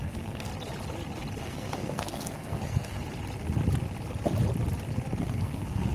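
Sea water sloshing and lapping against concrete breakwater blocks, with wind buffeting the microphone as a low rumble that grows from about three and a half seconds in.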